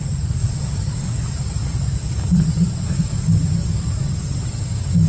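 Insects in the trees keeping up a steady, high-pitched drone, with a faint low rumble underneath.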